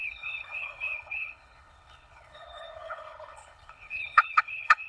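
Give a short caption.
Turkey yelps: three runs of rapid, evenly spaced notes.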